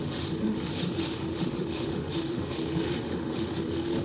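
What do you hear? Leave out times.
Scraping and rattling as a gloved hand unscrews the plastic locknut of a toilet fill valve from under the tank, with a steady low hum underneath.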